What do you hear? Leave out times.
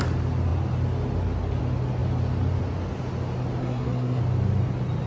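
Electric express train at a platform, giving a steady low hum from its running equipment.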